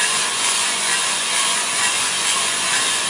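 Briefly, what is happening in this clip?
Small drum coffee roaster running mid-roast.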